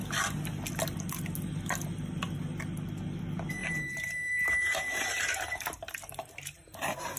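Metal ladle stirring a steel pot of meat-and-potato curry in watery gravy: repeated clinks and scrapes against the pot with sloshing liquid, the loudest clink about five seconds in. A low steady hum runs underneath and stops about four seconds in.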